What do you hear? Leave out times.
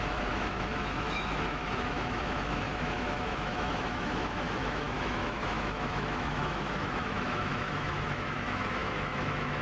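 Steady industrial machinery noise of a steel continuous-casting shop: an even, loud din with a low hum and a faint steady whine, unchanging throughout.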